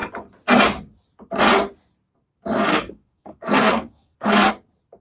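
Flat hand file rasping across a Stuart 10V steam engine cylinder casting clamped in a bench vise, cleaning up the rough cast surface. About six even push strokes, roughly one a second, with short gaps between them.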